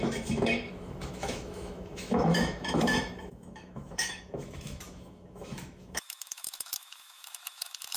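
Cut cabbage wedges and vegetable pieces being packed by hand into large glass jars: crunchy rustling with knocks and clinks against the glass, loudest about two and a half seconds in. Near the end only faint, sharp clicks remain.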